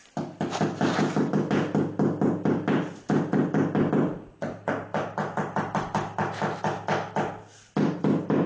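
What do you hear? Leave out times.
Rubber mallet tapping wood-look ceramic floor tiles to bed them level in fresh mortar.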